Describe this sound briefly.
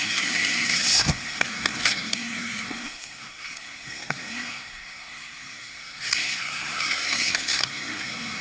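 Motocross bike's engine heard from an onboard camera on the bike, revving up and dropping back over and over as the rider accelerates, shifts and rolls off around the track.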